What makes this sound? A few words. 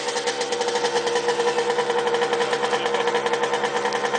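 moped engine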